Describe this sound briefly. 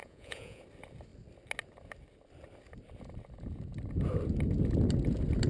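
Mountain bike riding a stony dirt trail, heard on a GoPro's microphone: a low rumble of wind and tyres rolling over rough ground, with scattered clicks and rattles.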